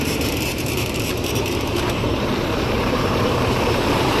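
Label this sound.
truck engine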